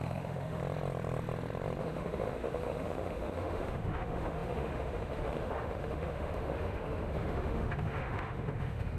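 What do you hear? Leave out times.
Small motorcycle running steadily while riding along.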